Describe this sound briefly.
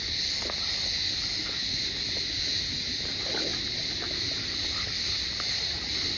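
Steady, high-pitched chorus of insects, with a few faint short clicks and small sounds from Doberman puppies eating at their bowls.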